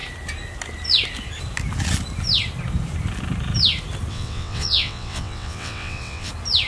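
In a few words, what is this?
bird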